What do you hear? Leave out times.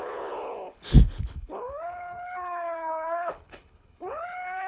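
A cat yowling in three long, drawn-out calls, the first falling in pitch. A breathy, noisy stretch comes between the first two calls, and a sharp thump.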